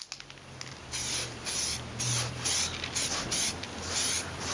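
Aerosol can of Hammerite rust-preventing paint spraying a steel panel in short passes: a run of brief hisses, about two to three a second, starting about a second in.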